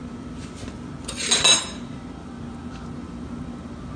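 A brief clatter and ringing clink of a kitchen utensil against a hard container, about one and a half seconds in, over quiet room tone with a faint steady hum.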